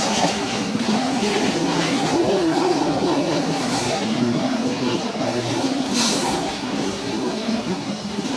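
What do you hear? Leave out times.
Steady rumble on board a chemical tanker in heavy seas: ship noise with wind and waves breaking over the bow, over a constant low hum. A few short sharp knocks or splashes stand out.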